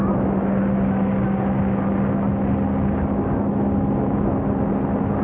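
Sea-Doo personal watercraft running at a steady cruising speed: a constant engine drone with one unchanging pitch, over a haze of wind and water noise.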